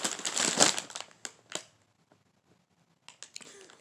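A bag being crinkled loudly for about a second, followed by a few sharp crackles; after a pause, faint light ticks and rustles near the end.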